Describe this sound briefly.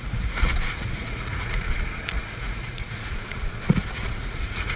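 Mountain bike rolling fast down a hardpacked dirt and gravel trail: a steady tyre rumble with wind on the microphone, and many sharp clacks and rattles from the bike over bumps.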